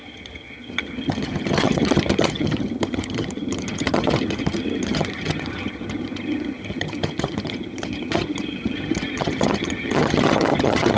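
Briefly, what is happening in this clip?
Downhill mountain bike ridden fast down a dirt singletrack.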